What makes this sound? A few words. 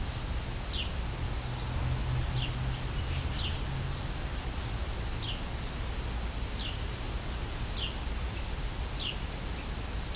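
bird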